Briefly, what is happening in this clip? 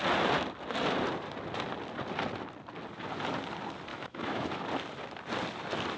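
Large plastic tarpaulin crinkling and rustling as it is unfolded, shaken out and pulled flat over grass.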